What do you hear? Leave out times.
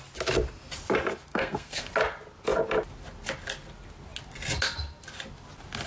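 Paper art prints and cards being shuffled and handled.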